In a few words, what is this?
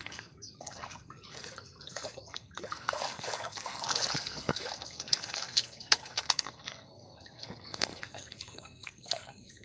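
water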